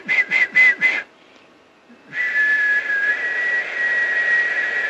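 A man whistling a high, breathy note into a telephone as a sound-healing treatment: five short whistles in quick succession, then after a pause one long held whistle of about three seconds.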